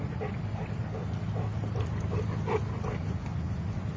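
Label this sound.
dog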